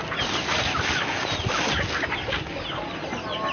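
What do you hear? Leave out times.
Chickens clucking.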